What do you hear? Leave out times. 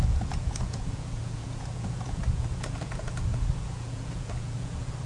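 Typing on a computer keyboard: irregular bursts of keystrokes, with a steady low hum underneath.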